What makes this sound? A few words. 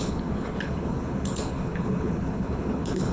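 mouse click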